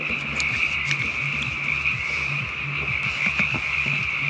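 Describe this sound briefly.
A chorus of frogs calling steadily, a continuous high trilling, with a few light clinks of a metal spoon against an open can.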